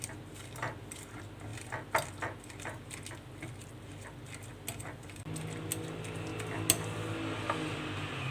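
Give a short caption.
Metal fork mashing ripe peach on a ceramic plate: irregular clicks and taps of the tines against the plate.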